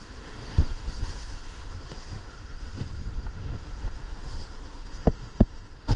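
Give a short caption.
Wind rumbling on the microphone over waves washing against the jetty rocks, with several sharp knocks and clicks of handling.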